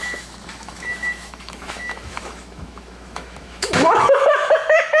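Oven or kitchen-appliance timer beeping, short high single-tone beeps about once a second, three times, over a low appliance hum. Near the end a person laughs loudly.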